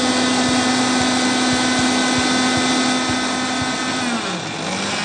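Countertop blender motor running steadily, dissolving sugar into water for a syrup. A little past four seconds in, the motor winds down, briefly picks up speed again, then slows.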